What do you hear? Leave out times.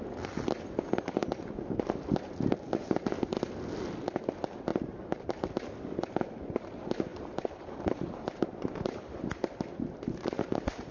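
Many fireworks and firecrackers going off at once.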